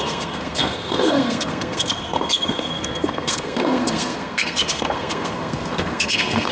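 Tennis rally on an indoor hard court: racket strikes on the ball about every second to second and a half, each followed by a short falling grunt from the hitting player, with brief shoe squeaks on the court.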